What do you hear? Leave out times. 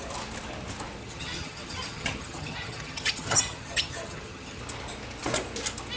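Caged finches (hooded siskins and canaries) chirping with short, high calls scattered throughout, with a few sharp clicks in between.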